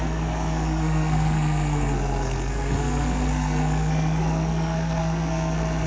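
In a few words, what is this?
combine harvester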